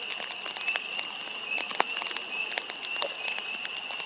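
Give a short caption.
Chorus of frogs: a steady, high-pitched trilling that runs without a break. Scattered sharp ticks of raindrops sound over it.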